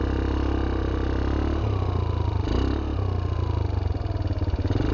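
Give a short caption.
Rapidity ATV's GY6 150cc single-cylinder four-stroke engine running under way, its valves freshly adjusted.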